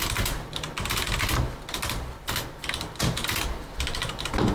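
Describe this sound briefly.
Typing on a computer keyboard: irregular runs of quick key clicks.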